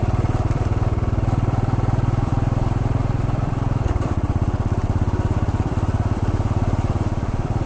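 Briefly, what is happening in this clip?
Royal Enfield Bullet 500 EFI's air-cooled single-cylinder engine and exhaust running steadily under way at moderate speed.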